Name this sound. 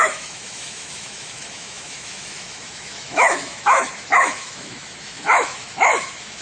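dog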